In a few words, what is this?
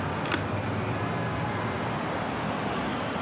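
traffic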